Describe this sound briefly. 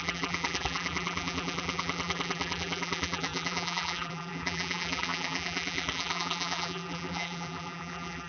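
Hydraulic rock breaker on a Bull HD76 backhoe loader hammering concrete in fast, even blows.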